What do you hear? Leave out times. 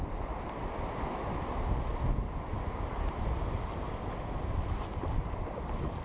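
Wind buffeting the microphone over the steady wash of surf breaking and running up the sand around the angler's feet.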